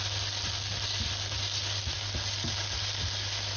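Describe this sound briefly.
Diced onion and tomato paste sizzling steadily in oil in a nonstick frying pan, stirred with a spatula that taps and scrapes the pan now and then.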